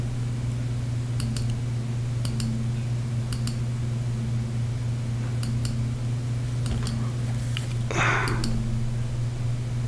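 Soft, irregular computer mouse clicks as photos are paged through, over a steady low electrical hum, with a brief soft hiss about eight seconds in.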